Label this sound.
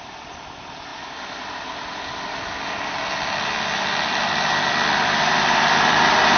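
auto-rickshaw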